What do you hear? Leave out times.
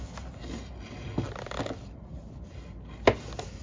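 Household steam iron being pushed over a cloth face mask on a hard board, a steady rubbing, with sharp knocks now and then as the iron is set down or bumps the board.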